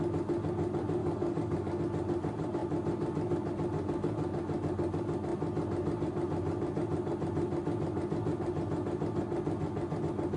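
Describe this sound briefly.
CNY E900 computerized embroidery machine stitching a design at steady speed, with a fast, even needle chatter, as a test stitch-out.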